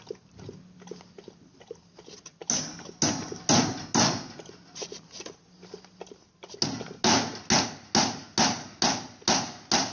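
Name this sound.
goat hooves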